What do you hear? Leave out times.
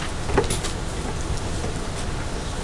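Classroom room noise while students work quietly at their desks: scattered small clicks, taps and rustles over a low steady hum.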